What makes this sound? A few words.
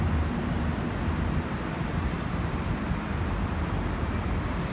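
traffic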